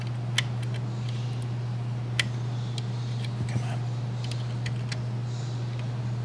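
Metal tweezers clicking and tapping against the plastic hood panel of a model car while prying at the hinged panel, which is stuck: a handful of sharp, separate clicks a second or more apart, over a steady low hum.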